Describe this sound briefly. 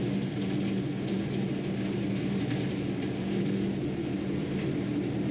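Vaporetto water bus under way: its diesel engine runs with a steady low drone, over the constant rushing and churning of the wake water along the hull.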